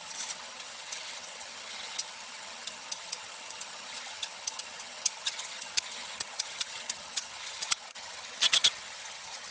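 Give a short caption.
Small metal clicks and clinks of a hex key and bicycle derailleur and brake parts being handled and unbolted.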